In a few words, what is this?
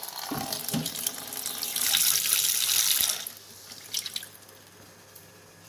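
water tap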